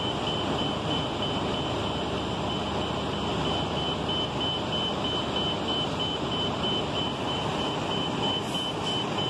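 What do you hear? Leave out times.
Idling city transit bus, a steady engine rumble.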